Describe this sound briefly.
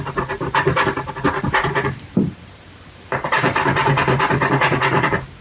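A coin scratching the coating off a paper scratch lottery ticket on a table.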